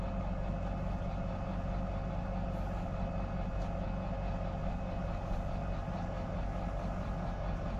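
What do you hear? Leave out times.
Volvo B9TL double-decker bus's straight-six diesel engine and drivetrain running with a steady low drone, heard from the upper deck.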